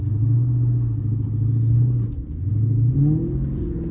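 Freightliner FLD semi truck's diesel engine running at a steady note, then dipping and climbing in pitch about two and a half to three and a half seconds in as it revs up again.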